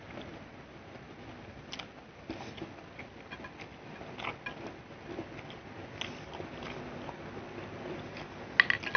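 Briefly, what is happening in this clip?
Close-up eating sounds.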